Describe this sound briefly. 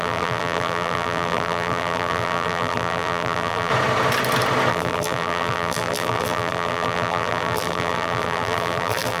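Engine idling steadily.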